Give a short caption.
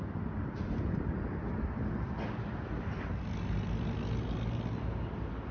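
Steady road traffic noise from cars passing on a busy multi-lane street, with a few faint knocks.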